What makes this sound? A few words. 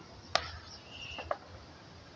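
firecracker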